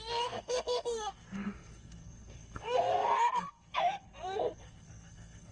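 Toddler laughing in three bouts of high giggles and belly laughs, with short quiet gaps between.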